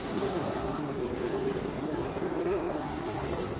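Loud city street traffic noise with a low rumble, and a long steady tone held for about three seconds that drops in pitch near the end.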